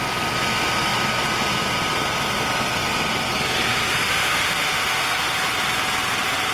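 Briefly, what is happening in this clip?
Helicopter cabin noise in flight: the turbine engines and rotors make a steady, loud drone.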